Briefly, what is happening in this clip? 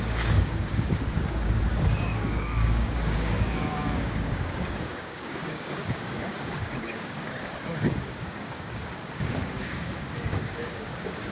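Small open boat on choppy sea, with water splashing and wind rumbling on the microphone.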